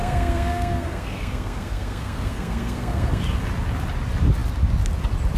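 Wind buffeting the microphone: a steady low rumble throughout, with a brief steady tone near the start and a few faint clicks near the end.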